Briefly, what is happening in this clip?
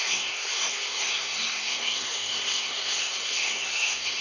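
Electric angle grinder with an abrasive disc grinding the steel of an axe head: a steady motor whine under a harsh grinding hiss.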